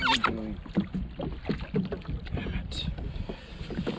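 Water lapping and slapping against the hull of a jet ski drifting at sea, in short irregular splashes over a steady low rumble.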